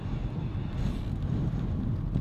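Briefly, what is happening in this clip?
Bicycle riding along a coarse tarmac road: a steady low rush of tyre noise and wind buffeting the microphone.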